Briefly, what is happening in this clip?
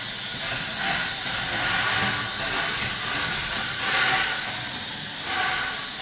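Automatic-feeding CNC oscillating-knife foam cutting machine running as it loads foam sheets: a steady hiss with a low hum that comes and goes. The hiss swells louder several times.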